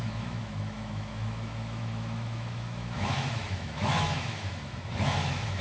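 Honda CB650R's inline-four engine just started and idling steadily through its exhaust, then blipped with the throttle about four times in the second half.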